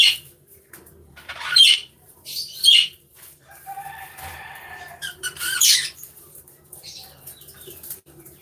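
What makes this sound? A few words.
budgie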